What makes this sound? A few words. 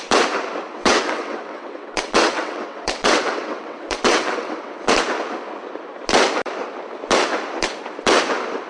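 fireworks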